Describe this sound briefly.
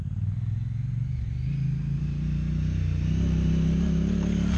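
Honda Africa Twin adventure motorcycle's parallel-twin engine riding a dirt trail.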